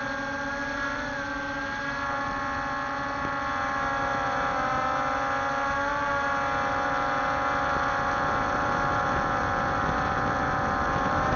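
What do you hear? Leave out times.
Multirotor drone's motors and propellers whining steadily, heard from its onboard camera, with a rush of wind. Several tones shift in pitch together now and then as the drone manoeuvres.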